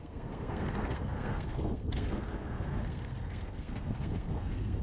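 Wind rushing over the microphone of a mountain bike descending a dirt trail, with tyre rumble and small knocks and rattles from the bike over the bumps. It grows louder during the first second, then holds steady.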